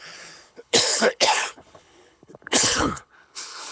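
A man coughing several times, short harsh coughs with breathing between, as he struggles for air at high elevation; he blames his asthma.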